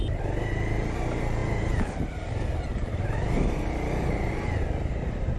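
Motorcycle running at road speed, engine and wind rush on the rider's camera microphone, with a faint high whine that rises and falls twice.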